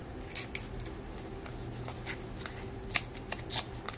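Fingernails picking at the edge of an old paper sticker and peeling its backing: faint, scattered crackles and ticks of stiff paper, the sharpest about three seconds in.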